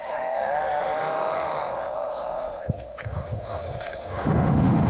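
A farm animal calling twice, each a long drawn-out call like a cow lowing, the first lasting about two seconds. A second or so before the end of the first half the calls give way to a louder low rumbling noise that starts about four and a half seconds in.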